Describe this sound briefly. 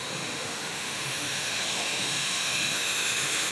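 Hornby model steam locomotive of 46201 Princess Elizabeth running on the track in reverse, its electric motor and freshly cleaned wheels giving a steady high-pitched hissing whir.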